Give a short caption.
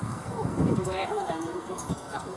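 A pony's hooves shifting and stepping on a concrete yard, with quiet murmured voices over it.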